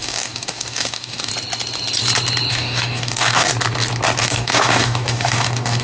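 A 2021 Topps Series 1 baseball card pack's wrapper being torn open and crinkled by hand: a run of crackles that grows louder toward the middle.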